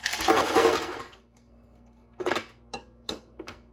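Ice cubes poured from a pitcher into an empty plastic blender jar: a loud rattling clatter of about a second, followed by a few separate sharp knocks.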